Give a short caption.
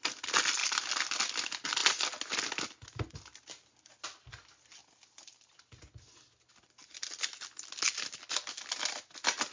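Foil wrapper of a football trading card pack being torn open and crinkled by hand, in two spells of loud crinkling.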